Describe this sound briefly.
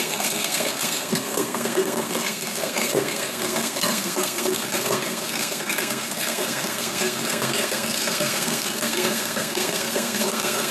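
Wire whisk beating melted butter and brown sugar in a glass bowl: a steady wet swishing with light clinks of the wires against the glass.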